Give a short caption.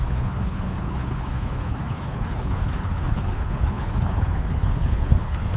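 A 2021 Lexus GX460's 4.6-litre V8 pulling the SUV down the road, mixed with tyre and wind noise, heard from inside the cabin.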